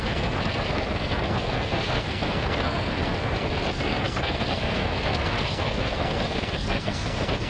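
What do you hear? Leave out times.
Steady wind noise rushing over the microphone of a vehicle moving at highway speed, with engine and road noise underneath, unbroken throughout.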